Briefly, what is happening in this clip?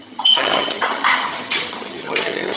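Table tennis ball clicking sharply and irregularly off rackets and the table.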